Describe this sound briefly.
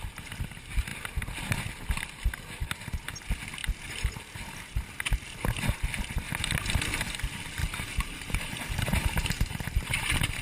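Mountain bike riding over a dirt singletrack, heard from a camera on the handlebars: a steady rumble of wind and tyres on the microphone, with frequent sharp rattles and clicks as the bike jolts over the rough trail.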